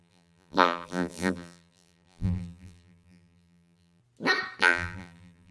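Corgi puppy barking in short play barks: three quick barks about half a second in, then two more near the end, with a single low thump in between.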